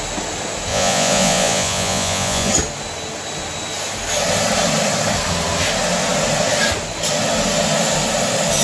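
Canister vacuum cleaner running with a steady hiss, its noise jumping louder three times for about two seconds each as a balloon is held against the hose nozzle, with a small click as each of the first and last louder stretches ends.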